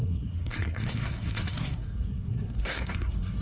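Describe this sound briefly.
Plastic-wrapped lollipops and sweets being picked up and handled, giving scattered crinkles and light clicks.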